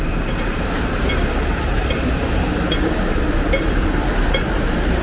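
Steady city street din: a low traffic rumble and general hubbub, with faint short ticks repeating about once a second.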